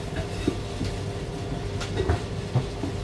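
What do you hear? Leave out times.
A Chinese cleaver slicing and tapping through marinated meat on a plastic cutting board, in scattered, irregular knocks.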